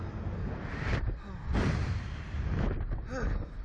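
Wind rushing and buffeting the microphone of a camera riding in a swinging Slingshot capsule, a low rumble rising and falling in swells, loudest a little under halfway in. A rider's short exclamation comes about three seconds in.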